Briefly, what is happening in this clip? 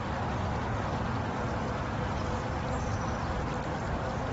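Water pouring in a steady trickle from a small bucket onto pervious concrete, soaking into the porous slab and slowly easing off. Road traffic runs in the background.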